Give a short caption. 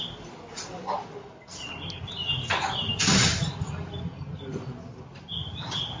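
Small birds chirping in repeated short runs of quick high notes.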